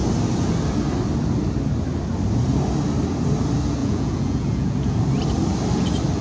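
Steady wind rumble and buffeting on the microphone, with a few faint, short high-pitched squeaks near the end.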